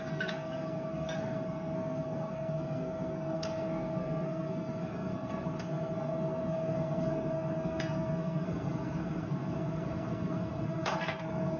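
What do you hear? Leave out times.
Metal utensils scraping and clinking against a pan and a serving dish as mac and cheese is spooned out.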